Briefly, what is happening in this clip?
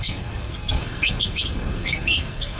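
Domestic chicks peeping while they forage.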